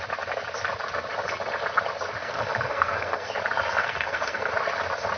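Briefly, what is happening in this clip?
Fish curry broth boiling in an iron kadai, a steady dense bubbling and popping.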